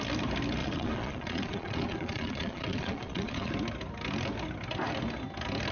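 Ford 8N tractor's 100-horsepower flathead V8 truck engine running with rapid exhaust pulses through open, homemade header pipes as the tractor drives slowly. It is pretty noisy.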